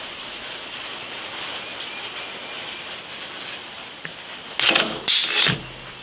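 Solenoid-valved Bimba single-acting air cylinder on a threading fixture cycling on about 30 PSI of shop air: two short, loud blasts of compressed air about half a second apart near the end as the cylinder fires and exhausts. Before them, a faint steady hiss.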